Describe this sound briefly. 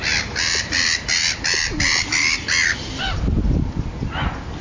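Waterbirds calling.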